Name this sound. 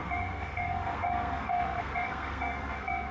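crossing bell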